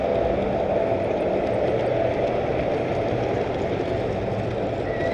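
Large-scale model train wheels rolling along the track, a steady rumble with a low hum, heard from a camera car riding on the train, while a second model train runs past on the neighbouring track.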